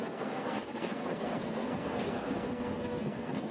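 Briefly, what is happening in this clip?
Empty flat wagons of a long freight train rolling past on the rails: a steady rumble of wheels, with clickety-clack over the rail joints and a faint steady whine.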